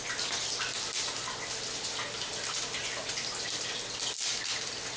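Velcro strips and fabric of a Rogue FlashBender diffusion screen being handled and pressed together: scattered light crackles and rustling, with a louder burst of rustling about four seconds in.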